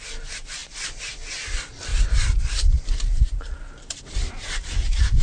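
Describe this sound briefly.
Hand sanding of body filler on a steering wheel rim with sandpaper: quick back-and-forth scratching strokes, knocking down the high spots of a rough first coat.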